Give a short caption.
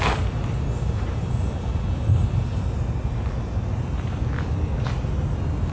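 A horse's hoofbeats in medium walk on soft sand arena footing, heard only as a few faint, irregular clicks over a steady low rumble.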